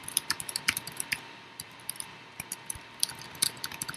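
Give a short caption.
Computer keyboard typing.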